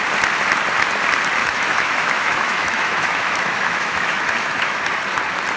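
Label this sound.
audience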